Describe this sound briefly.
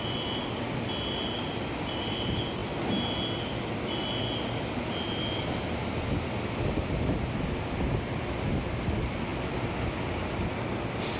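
CSR Zhuzhou six-car LRT train approaching an elevated station platform.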